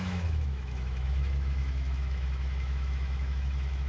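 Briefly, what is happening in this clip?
1991 Jeep Cherokee XJ's 4.0 HO inline-six running as it drives a dirt trail, with steady low engine sound.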